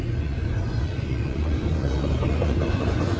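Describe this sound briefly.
Double-stack intermodal freight train's well cars rolling past at close range: a steady, loud rumble of steel wheels on the rails.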